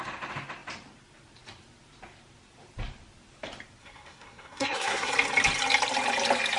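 Water poured from a pitcher into a Nespresso machine's clear plastic water tank, splashing and filling steadily from about four and a half seconds in. Before that, only a few light knocks.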